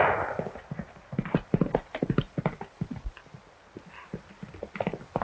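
A single handgun shot right at the start, dying away over about a second, followed by the rapid hoofbeats of a galloping horse.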